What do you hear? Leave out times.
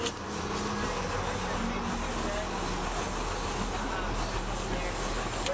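Fishing boat's engine running with a steady low hum under the wash of wind and water as the boat moves.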